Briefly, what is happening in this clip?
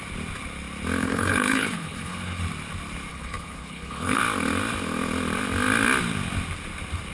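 Dirt bike engine revving up and dropping back again and again as the rider works the throttle and gears along a rough trail, heard from the rider's helmet, with scattered knocks and rattles from the bumps.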